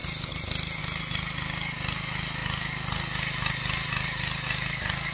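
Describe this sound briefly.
Mini power tiller's petrol engine running steadily under load with a rapid pulsing beat as its rotary tines dig through soil.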